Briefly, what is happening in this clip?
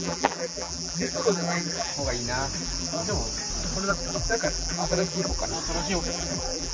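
Steady, high-pitched chorus of insects, with indistinct lower sounds that shift up and down in pitch beneath it.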